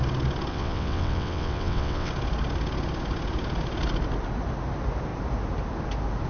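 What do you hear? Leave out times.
Seat Ibiza 6L's 1.2 12V three-cylinder engine, warm, breathing through an aftermarket NAP middle silencer and L&W rear silencer.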